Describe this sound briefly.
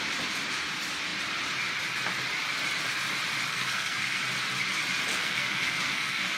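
Several OO gauge model trains running on the layout's track: a steady whir of small motors and wheels on the rails.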